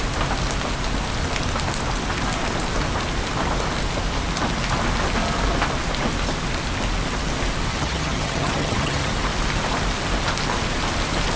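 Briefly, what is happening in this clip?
Hard, near-freezing spring rain falling steadily, with single drops ticking through the constant hiss.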